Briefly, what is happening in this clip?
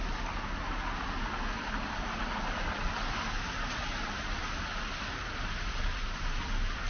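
Street traffic.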